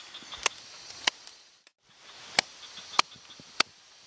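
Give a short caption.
Campfire of wet wood crackling.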